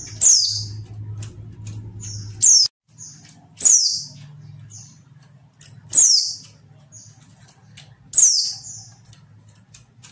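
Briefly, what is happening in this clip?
Female white-eye (pleci) calling.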